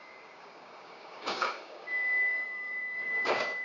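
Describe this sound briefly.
Alstom Citadis tram's doors closing.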